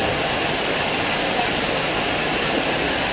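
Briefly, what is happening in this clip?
Water spilling over a small concrete weir into a stone-walled channel: a steady, even rush of falling water.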